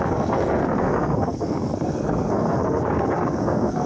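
Wind buffeting the camera microphone, a loud, steady low rumble.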